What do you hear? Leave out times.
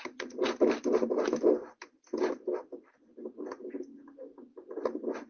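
Small metal magnetic balls clicking against each other in quick irregular snaps, with scraping and rubbing as they are pushed and slid into place.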